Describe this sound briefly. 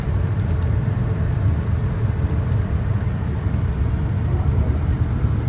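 Steady road noise heard from inside a moving car: a low rumble of engine and tyres, with a faint steady hum above it.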